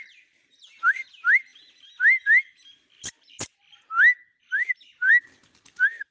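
About ten short, sharp, rising whistles in a row, calling a hand-tamed pigeon down onto the hand. Two sharp clicks come a little past the middle.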